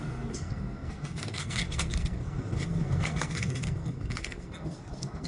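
Light, irregular clicks and taps of fingers handling chopped garlic and chili in a small ceramic bowl on a wooden chopping block.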